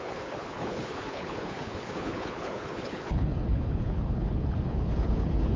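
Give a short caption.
Waves washing against the granite blocks of a jetty, with wind on the microphone.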